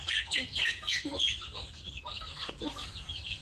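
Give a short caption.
Chickens calling around a farmyard.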